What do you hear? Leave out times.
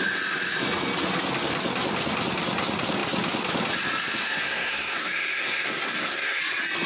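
Electric jointer-planer running with its cutter block spinning while wooden boards are fed across it and planed in repeated passes.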